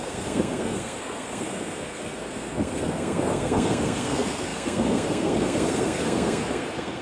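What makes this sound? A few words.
ocean waves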